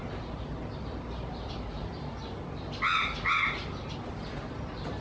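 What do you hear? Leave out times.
A crow cawing.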